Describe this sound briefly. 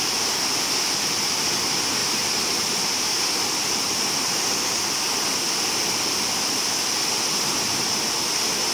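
Steady rush of a small waterfall pouring through a hole in a rock overhang into a pool, with a steady high hiss riding on top.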